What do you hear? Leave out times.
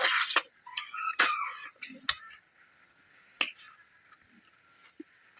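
Sharp sucking slurps and pops of a person sucking snail meat out of the shells, one snail at a time, with pauses between them; the first couple are longer slurps and the later ones short, sharp pops. A faint steady high tone runs underneath.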